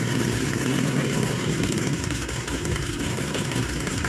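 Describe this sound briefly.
Ford 289 cubic-inch V8 running through open side pipes, idling steadily.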